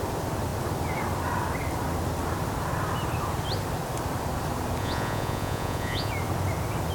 Dičiūnai, Lithuania, at sand quarry
Abandoned sand quarry. Soundscape.